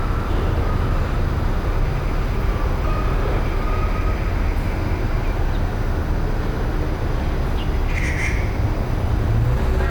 新城新豐宮, Baoshan Township - Small village
In the square of the temple, Small village, Chicken cry, Dog sounds, Bird call, Traffic sound, Binaural recordings, Sony PCM D100+ Soundman OKM II